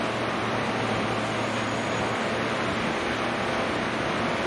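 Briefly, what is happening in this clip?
Steady mechanical drone with a constant low hum, no distinct knocks or impacts.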